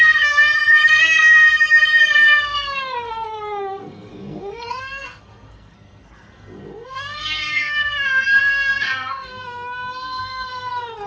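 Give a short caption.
Cat yowling.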